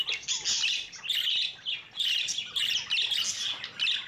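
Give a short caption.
Budgerigars chattering: a fast run of high chirps and squawks.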